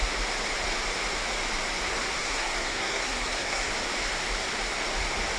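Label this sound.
waterfall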